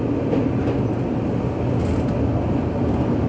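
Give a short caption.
Electric commuter train running on the track, heard from inside the front cab: a steady noise of wheels on rail with a low motor hum.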